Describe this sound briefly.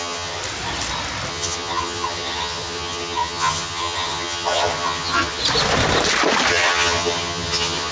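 Mallard ducklings peeping, short high calls scattered throughout.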